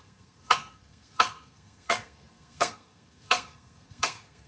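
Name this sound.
wood chopping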